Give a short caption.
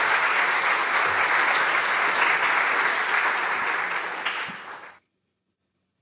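Audience applauding steadily.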